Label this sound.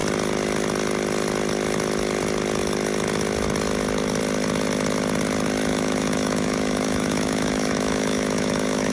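chainsaw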